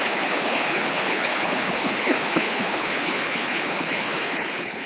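Small waterfall rushing steadily over rock, a continuous splashing hiss of falling water that grows a little fainter near the end.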